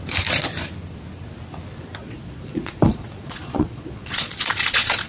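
Foil wrapper of a Pokémon card booster pack crinkling as it is handled and torn open by hand: two brief rustles, a single click a little past the middle, then steady crinkling and tearing from about four and a half seconds in.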